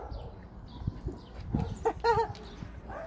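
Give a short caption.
Two pitched animal cries.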